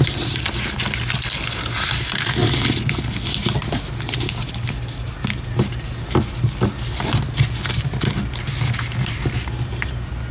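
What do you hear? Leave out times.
A small sheet of paper being folded and creased by hand, with irregular crinkles, rustles and small sharp taps.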